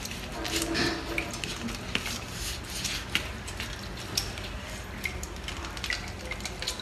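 Hands pressing and turning a wet, egg-dipped red snapper fillet in fish fry breading on a paper plate: faint squishing with soft scattered taps and rustles.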